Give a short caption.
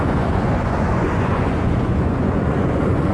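Ocean surf breaking on a sandy beach, a steady wash of noise that holds its level throughout.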